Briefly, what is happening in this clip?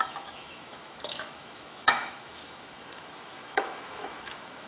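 A small plastic test vial being rinsed in a plastic measuring cup of sample water and handled: a handful of separate light clicks and knocks.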